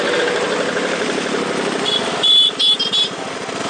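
A line of scooters, Vespas and Lambrettas, riding slowly past one after another, their small engines running at low speed. About halfway through, several short high-pitched tones sound over the engines.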